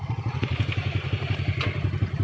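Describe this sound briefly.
Small motorcycle engine running as the bike rides along, with a fast even pulse.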